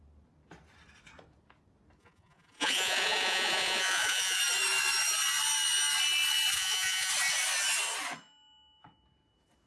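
Makita cordless brushless circular saw starting suddenly about two and a half seconds in and running for about five and a half seconds with a high whine as it cuts through a wooden board. It stops abruptly near the end, leaving a faint fading tone.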